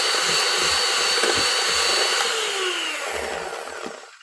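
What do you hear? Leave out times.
Electric hand mixer whipping heavy cream to soft peaks in a glass bowl.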